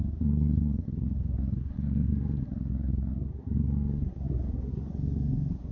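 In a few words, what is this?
cat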